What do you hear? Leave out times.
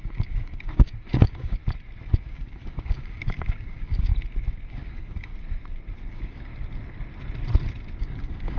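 Carrera mountain bike rattling down a rough track: a steady low rumble of tyres over dirt and stones, with frequent sharp knocks and clatters from the bike and its suspension fork over bumps.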